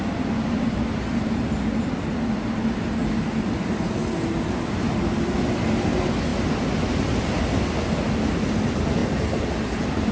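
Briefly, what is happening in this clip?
Seoul Metro 1000-series rheostat-control electric train on Line 1 running alongside the platform: steady traction-motor and wheel rumble.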